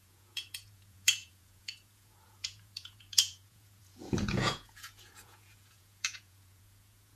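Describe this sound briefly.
Light clicks and taps of a Heckler & Koch P30 pistol's steel slide, recoil spring guide rod and polymer frame being handled and fitted together during reassembly, the slide going onto the frame's rails.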